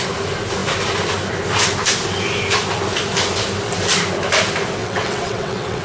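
Lop rabbit chewing leafy greens close to the microphone: irregular crisp crunches, about half a second to a second apart, over a steady faint hum.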